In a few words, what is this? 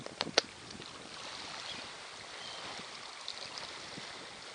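wind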